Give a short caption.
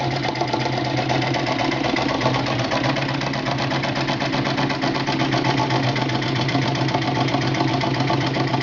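Home-built gamma-type Stirling engine running on candle heat, its crank linkage and pistons making a fast, steady clatter over a steady low hum.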